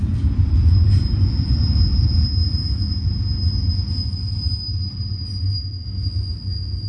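Double-stack intermodal container train rolling past close by, its cars making a steady heavy rumble. About a second in, a steady high-pitched squeal of steel wheels on the rail sets in and keeps going.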